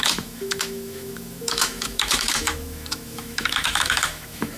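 Typing on a computer keyboard: several short bursts of rapid keystrokes with pauses between them.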